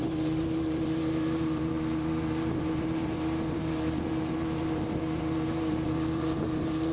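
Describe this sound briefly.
Outboard motor of an open longboat running at a steady cruising speed, one constant even-pitched drone that does not change.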